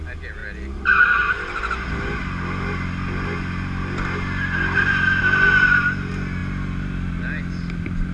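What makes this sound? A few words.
tire squeal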